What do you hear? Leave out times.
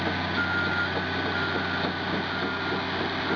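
Caterpillar D11N bulldozer's backup alarm beeping in a steady on-off pattern as the dozer travels in reverse, over the continuous running of its Cat C27 V12 diesel engine.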